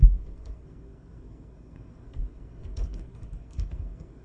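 Computer keyboard keys tapped now and then, a few scattered clicks from about halfway in, with one low thump just after the start, the loudest sound.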